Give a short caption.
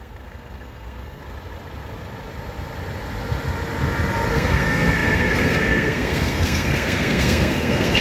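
Intermodal freight train passing.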